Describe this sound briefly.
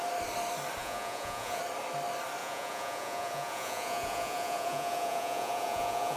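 Handheld hair dryer running continuously, a rush of blown air with a steady whine, blowing into hair; the hiss shifts as the dryer is moved around the head.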